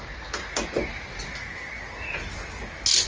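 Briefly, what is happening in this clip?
Ratchet wrench clicking as the fork clamp bolts are snugged up by hand: a few scattered clicks.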